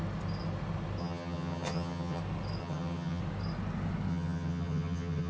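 Steady low hum with a faint, short high chirp every second or so, and a single sharp click about one and a half seconds in.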